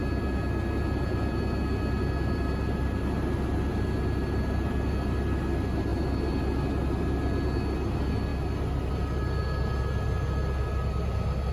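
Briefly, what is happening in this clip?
Helicopter in flight heard from inside the cabin: a loud, steady rumble of engine and rotor with a high whine laid over it.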